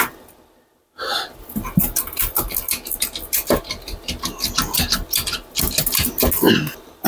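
Irregular clicks and light metallic knocks as the cylinder head of a first-generation Yamaha R1 engine is worked loose and lifted off its studs, with a louder burst of noise just before the end.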